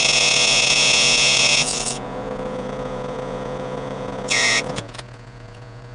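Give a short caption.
Metal lathe turning a 1045 steel shaft with an insert tool.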